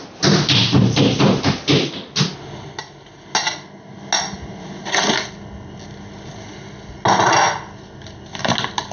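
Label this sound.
dishes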